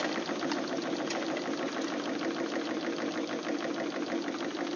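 Bolton 9 triple expansion model steam engine running on steam, just started, with a rapid, even mechanical clatter. Its valve timing is slightly out, which the builder says gives some irregularity of motion.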